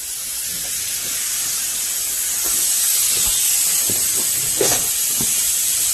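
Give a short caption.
Hypertherm Powermax1000 plasma cutter in gouge mode, scooping out the welds that hold a washer: a loud, steady hiss of arc and air jet.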